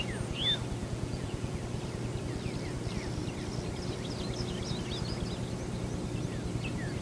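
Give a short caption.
Wild turkey gobblers gobbling repeatedly, each gobble a quick rattle of falling notes, over a steady low hum.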